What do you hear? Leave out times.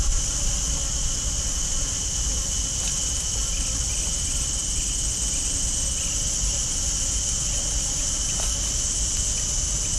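Steady, high-pitched chorus of insects such as crickets.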